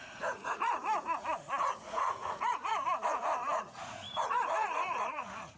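Dogs barking and whining in a rapid string of short, rising-and-falling calls, with a brief lull about four seconds in.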